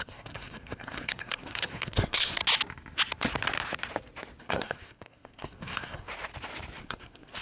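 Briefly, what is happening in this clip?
Handling noise from a phone camera being picked up and moved about: rubbing and scraping against the microphone, with scattered sharp clicks and knocks.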